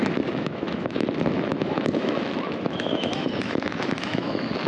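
Many fireworks and firecrackers popping and banging in rapid, overlapping succession, with a high whistle from about three seconds in.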